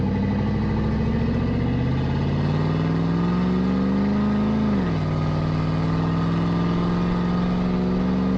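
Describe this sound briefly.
2011 Chevy Tahoe 5.3L V8 exhausting through open electric cutouts just after the catalytic converters (cat dump), picked up close from under the truck.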